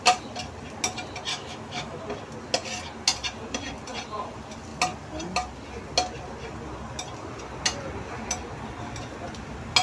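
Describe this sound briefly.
A spatula stirring and scraping minced garlic around a stainless steel wok, with frequent sharp irregular clicks of the spatula on the metal over a light sizzle of the garlic frying.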